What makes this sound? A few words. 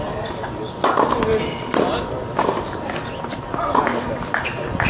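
tennis ball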